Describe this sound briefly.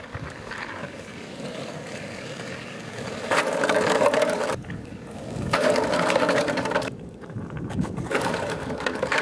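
Skateboard wheels rolling on asphalt and blue plastic milk crates clattering as they are crashed into and knocked over, with people shouting.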